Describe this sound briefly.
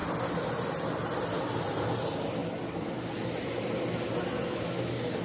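Paddy threshing machine running steadily, its spinning drum stripping rice grain from bundles of stalks held against it.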